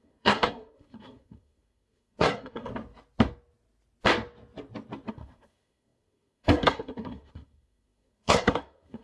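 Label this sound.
tape roll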